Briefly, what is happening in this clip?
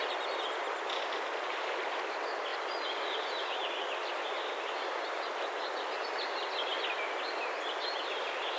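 Steady rushing outdoor background noise, with small birds calling over it now and then.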